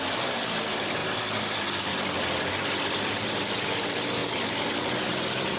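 Engines of several compact demolition-derby cars running and revving at once: a loud, steady din of motors.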